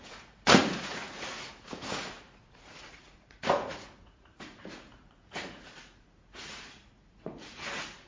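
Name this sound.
paper tearing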